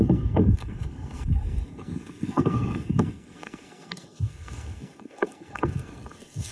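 Scattered, irregular knocks and clicks, about half a dozen, with low rumbling in the first couple of seconds.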